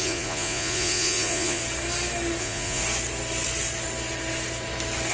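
A steady mechanical hum with a faint whine, broken by a brief rustle at the start and two light clicks later on.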